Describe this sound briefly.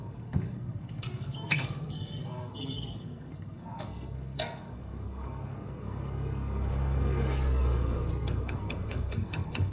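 Knife chopping onion on a wooden cutting board. Scattered knocks come first.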